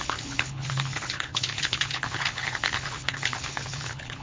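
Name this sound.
spray paint can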